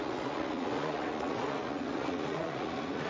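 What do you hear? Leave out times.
Formula One car engines running in the pit garage, first at a steady high idle.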